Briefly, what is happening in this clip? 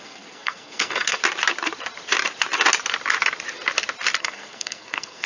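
LEGO bricks and Technic plastic parts being handled and fitted: irregular small plastic clicks and rattles.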